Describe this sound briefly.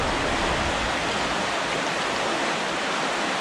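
Shallow creek water flowing steadily around the wader's legs and over the rocks, an even rushing hiss.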